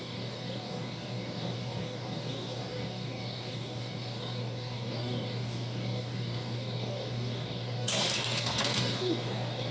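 A loaded Olympic barbell clanks down into the bench rack's metal hooks about seven and a half seconds in, with a short rattle of the bar and plates as a bench press set is racked. A steady background hum runs under it.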